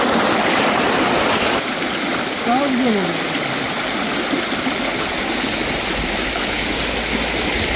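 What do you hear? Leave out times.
Shallow rocky stream rushing over stones in a steady hiss.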